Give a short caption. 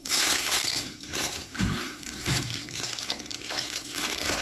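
Plastic wrappers and foil packets from a military ration pack being handled and crinkled, in several stretches of rustling. A few short sharp knocks come through.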